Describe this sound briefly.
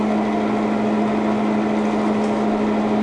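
A steady, unchanging hum with a strong low tone and fainter overtones, like a fan or small motor running.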